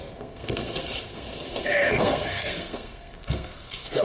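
Fabric and tools being handled on a plywood cutting table: rustling with a few scattered knocks and metal clinks, the loudest cluster about two seconds in.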